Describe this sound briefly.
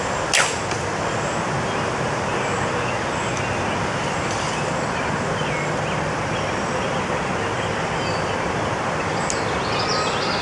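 Recurve bow shot.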